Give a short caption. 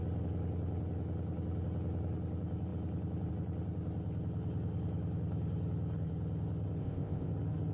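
Stroked 3.3-litre Vulcan V6 with a performance camshaft, heard through an aftermarket exhaust with a Jones Flow Pack muffler and open chrome tips, being cold-started. The starter cranks briefly.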